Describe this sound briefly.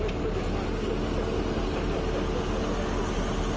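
An engine idling steadily, with an even low rumble and hum.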